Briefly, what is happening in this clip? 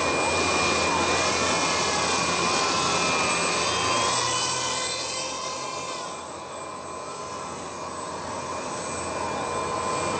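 Motors of radio-controlled model watercraft whining, several steady tones at once, some gliding up and down in pitch as they are throttled.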